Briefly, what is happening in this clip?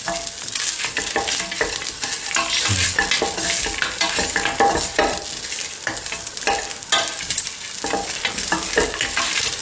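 Fennel seeds, dried red chilies and ginger sizzling in hot oil in a stainless steel pan. A spatula stirring them against the metal makes frequent sharp clicks and scrapes.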